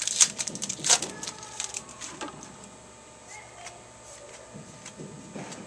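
The wrapper of a pack of baseball cards crinkles and tears as it is ripped open, with a sharp rip about a second in. Fainter clicks of the cards being handled follow.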